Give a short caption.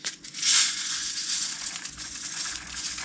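Tiny beads pouring out of small plastic cups onto slime in two long runs of rattling and pattering.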